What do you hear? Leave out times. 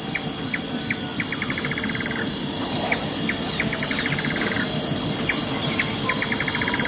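Insects chirping.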